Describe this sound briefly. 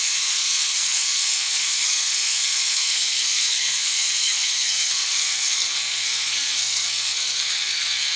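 Small electric motor and plastic Lego Technic gear train running, a steady whir with a gear-clatter, as the crane truck's modified, lower-ratio crane gearing is driven.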